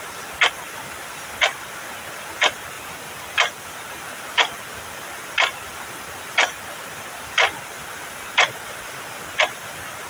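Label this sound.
clock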